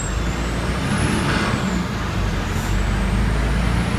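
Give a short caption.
Stadler FLIRT 3 electric multiple unit slowing into a station.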